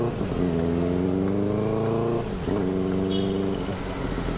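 Benelli TNT 600i's inline-four engine through a loud exhaust, accelerating through the gears. The revs drop at a shift right at the start, climb for about two seconds, drop at a second shift about two and a half seconds in, then hold steady.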